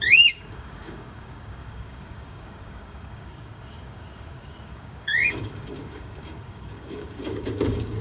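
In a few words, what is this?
cockatiel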